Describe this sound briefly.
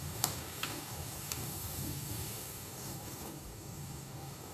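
Potato-and-semolina fingers sizzling as they deep-fry in oil in a kadai, with a few sharp clinks and scrapes of a steel slotted spoon against the pan as they are lifted out.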